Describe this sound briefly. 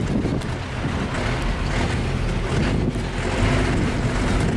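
A motor vehicle's engine running steadily under road noise, heard from a vehicle on the move.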